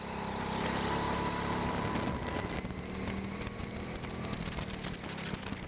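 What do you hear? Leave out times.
Go-kart engine running hard as the kart laps the track, heard from the driver's onboard camera. Its note rises and falls as the kart accelerates and slows through the corners.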